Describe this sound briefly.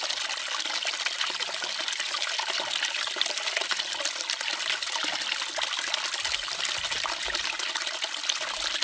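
Water running steadily down a small recirculating sluice box.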